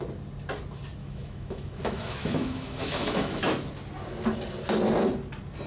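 A series of knocks and clunks from paper cups being set down and school furniture being handled. The loudest bumps come about one and a half, three and four and a half seconds in, over a steady low hum.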